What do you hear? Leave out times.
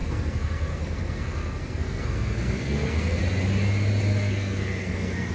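Heavy diesel engine of a concrete mixer truck running steadily.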